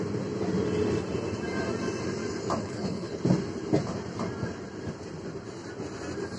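Passenger train coach running on the track, heard from its open doorway: a steady rumble of wheels on rails, with a few sharp clicks and knocks between about two and four seconds in.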